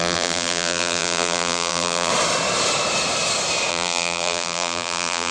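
Boeing 747 jet engines passing low on approach: a loud, steady roar with a high whine riding on it that sinks slightly in pitch.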